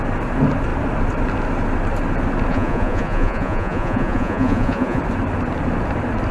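Car driving on a wet road, heard from inside the cabin: a steady mix of engine and tyre noise at an even level.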